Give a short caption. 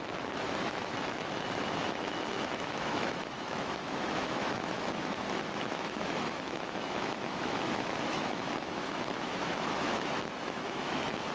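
Flash floodwater rushing and churning through a flooded street and over a cascade under a stone bridge: a steady, loud wash of running water.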